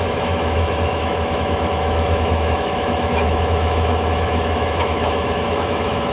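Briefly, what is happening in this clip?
Workshop noise under a vehicle on a lift: a steady machine hum.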